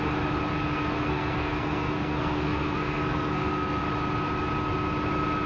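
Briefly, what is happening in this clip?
Bell OH-13 Sioux helicopter's piston engine and rotor heard from inside the cockpit in flight: a steady, loud drone with a fixed whine over a fast low throb.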